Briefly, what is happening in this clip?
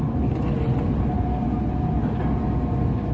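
Crane machinery of a grab dredger running steadily, a low rumble with a steady whine, as the clamshell grab is lowered on its wire ropes into the water.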